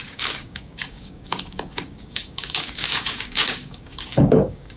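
Scissors snipping open plastic trading-card pack wrappers, the wrappers crinkling: a string of short, sharp crackles and snips, with a duller thump near the end.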